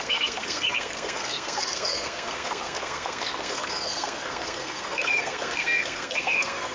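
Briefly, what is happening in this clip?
Steady rushing noise like a trickling stream, with short runs of high chirping calls several times over.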